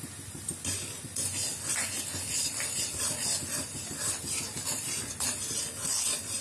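A flat spatula stirring thickening milk in a metal kadhai, scraping across the pan in short strokes about every half second, which trail off near the end. The stirring is steady because the milk is being reduced for barfi.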